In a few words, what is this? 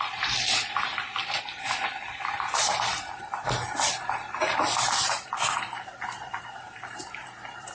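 ladle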